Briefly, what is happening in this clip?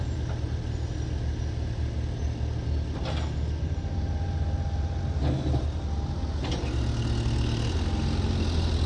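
Caterpillar 305.5E2 mini excavator's diesel engine running steadily with a low rumble, with a few short knocks along the way.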